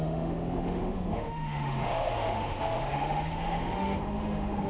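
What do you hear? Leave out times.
A Nissan S13 drift car's engine heard from inside the cabin, climbing steadily in pitch as the car gets going.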